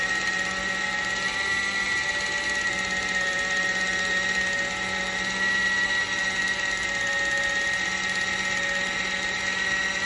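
Kitchen Mama battery-powered handheld electric can opener running as it cuts its way around the rim of a can, its small motor giving a steady whine.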